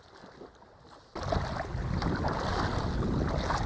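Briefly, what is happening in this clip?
Water sloshing and splashing as a person wades through shallow lake water.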